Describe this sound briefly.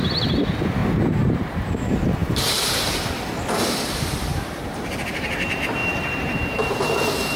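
Outdoor city background noise.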